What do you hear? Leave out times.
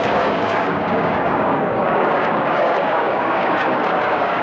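F-22 Raptor's twin F119 afterburning turbofan engines at high power through a climbing display manoeuvre.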